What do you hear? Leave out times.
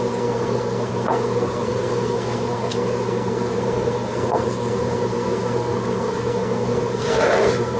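Knife cutting a block of processed cheese on a plastic cutting board.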